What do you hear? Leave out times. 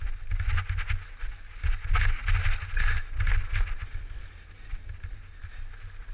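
Mountain bike riding a dirt singletrack: wind buffeting the mounted camera's microphone as a heavy uneven rumble.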